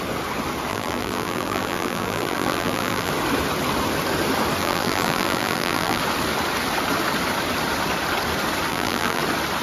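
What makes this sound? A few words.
creek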